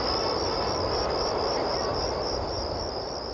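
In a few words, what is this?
cricket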